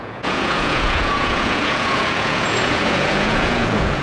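A steady rushing noise that cuts in abruptly about half a second in and holds at an even level.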